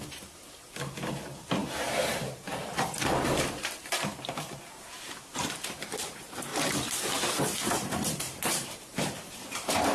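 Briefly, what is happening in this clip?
A dog playing with a plastic gallon jug on a hard floor: irregular knocks, clatters and scrapes as the jug is dropped, dragged and bumped about.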